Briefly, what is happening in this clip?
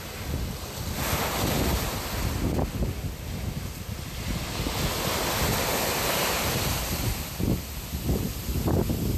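Wind buffeting the microphone.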